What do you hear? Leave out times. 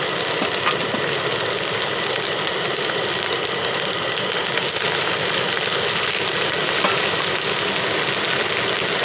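Egg fried rice sizzling in a wok over a gas camp stove, the ladle clicking and scraping against the wok as the rice is stirred and tossed.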